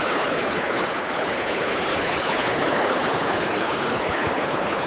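Ocean surf breaking and washing over shoreline rocks: a steady rush of white water.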